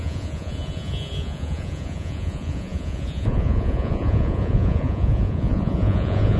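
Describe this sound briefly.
Road traffic on a wet road.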